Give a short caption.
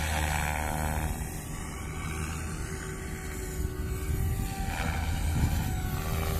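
SAB Goblin Kraken 580 electric RC helicopter in flight.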